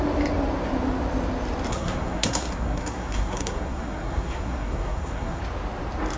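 A small dog playing with a plastic ball: scattered light clicks and knocks, a few about two seconds in and a denser burst of them near the end.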